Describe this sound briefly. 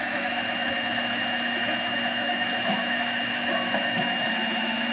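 7x12 CNC mini lathe running with its spindle turning: a steady motor hum with a high whine.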